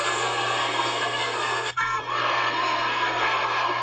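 Laughter amid dense crowd-like noise, heard as a television soundtrack picked up in the room. It drops out for an instant at an abrupt edit about halfway through, then goes on much the same.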